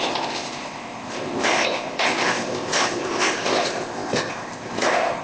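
Stainless-steel oven loader sliding on its rails out of a deck oven, then clanking with a series of about six sharp knocks, roughly one every two-thirds of a second, as the loaves are brought out.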